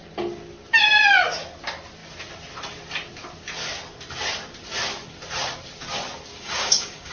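A domestic cat gives one meow that falls in pitch, about half a second in, while being bathed. Soft, evenly spaced scrubbing strokes follow, rubber-gloved hands working its wet fur.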